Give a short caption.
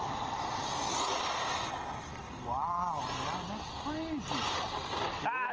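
A small RC scale truck driving over snow, heard as a steady rushing noise, with people whooping and laughing over it.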